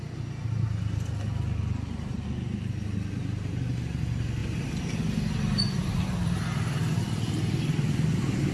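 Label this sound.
vehicle engine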